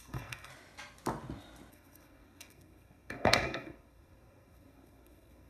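Hands handling paper die-cuts and craft tools on a wooden worktable: a few light rustles and taps, then a louder clatter about three and a half seconds in as a pair of scissors is picked up.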